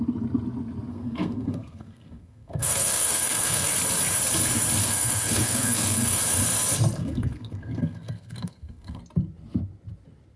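Soapy water gurgling down a stainless steel kitchen sink drain, then faucet water spraying loudly into the sink for about four seconds to rinse it, cutting off suddenly. A few light knocks follow as the metal drain strainer is handled.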